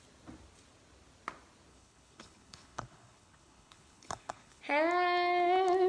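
Scattered soft clicks and taps of a phone being handled. About four and a half seconds in, a woman's voice comes in loud, holding one long drawn-out note.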